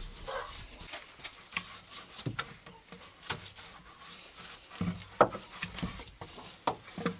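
Small paintbrush scrubbing lime whitewash onto rough wooden boards of a nest box: irregular scraping brush strokes, with the brush knocking against the wood now and then, most loudly near the end.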